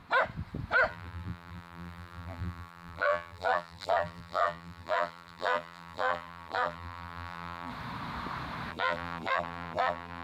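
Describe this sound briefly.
Small Scottish terrier barking in short, sharp yaps.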